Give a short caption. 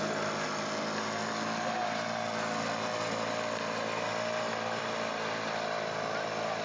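Small outboard motor on an inflatable dinghy running steadily as the dinghy pulls away.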